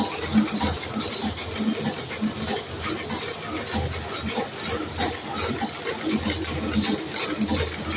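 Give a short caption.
Spring coiling machine running steadily, its wire feed and cutter making a fast, even mechanical clatter as small compression springs are formed from steel wire.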